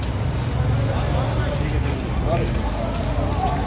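Indistinct voices of several men talking, over a steady low rumble.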